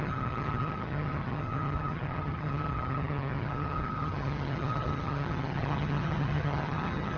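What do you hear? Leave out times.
Downtown street traffic hum.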